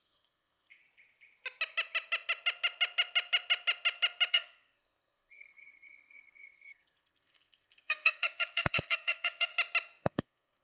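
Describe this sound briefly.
Cooper's hawk calls: a fast run of harsh, evenly spaced kac-kac-kac notes.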